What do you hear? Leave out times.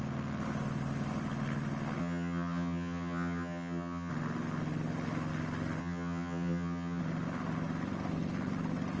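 Enstrom F-28C piston-engined light helicopter running with its main rotor turning.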